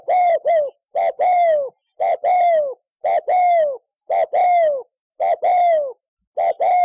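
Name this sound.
spotted dove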